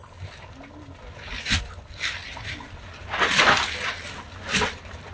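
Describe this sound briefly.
Sounds of an open wood cooking fire and work at the pot. A few sharp pops and knocks ring out.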